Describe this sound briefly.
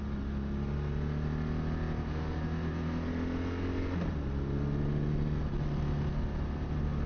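BMW R1200RS LC's liquid-cooled boxer twin under hard acceleration.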